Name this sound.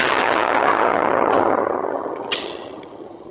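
gun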